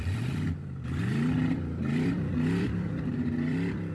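An engine revving hard, its pitch climbing and dropping back several times before levelling out near the end.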